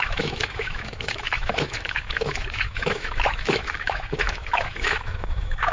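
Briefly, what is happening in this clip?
Water sloshing and splashing as a toy sand dump truck is washed.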